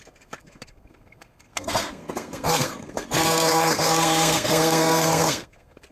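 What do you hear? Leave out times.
Two-stroke petrol hedge trimmer revving as it trims the top of a hedge.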